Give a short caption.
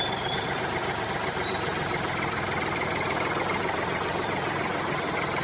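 A tractor's diesel engine running steadily at idle, with a few faint bird chirps over it.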